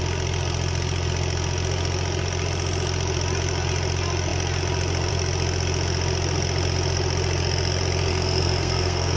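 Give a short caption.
Farm tractor's diesel engine running steadily, a low hum that grows gradually louder as the tractor drives up close.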